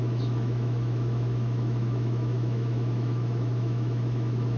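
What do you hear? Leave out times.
A steady low hum over a constant hiss of background noise, with a couple of faint ticks.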